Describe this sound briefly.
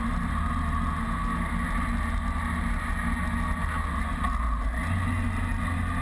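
Kawasaki ZRX inline-four motorcycle engine running under way, its note dropping in steps as the bike slows.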